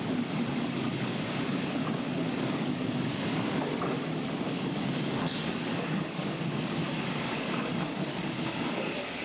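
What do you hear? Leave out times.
Passenger coaches of a night train rolling past at close range, their wheels rumbling and clacking steadily on the rails.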